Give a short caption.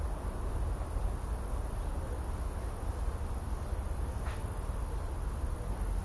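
Insects, crickets by their sound, trilling steadily and high-pitched, over a steady low rumble.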